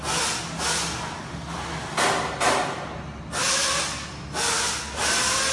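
Assembly-floor noise: repeated short bursts of hissing compressed air from air tools over a steady low machine hum. Near the end it cuts abruptly to a quieter steady hiss with a faint high whine.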